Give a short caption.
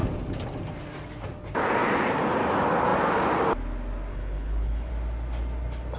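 Inside a 1949 two-axle Type N tram (a wartime KSW design) running along the track: a loud rumble of wheels and running gear that fades as the tram slows to a stop.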